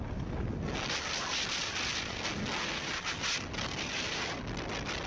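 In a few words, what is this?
wind noise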